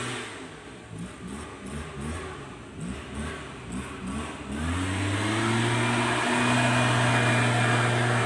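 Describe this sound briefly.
Stihl backpack leaf blower running at high throttle, blowing air.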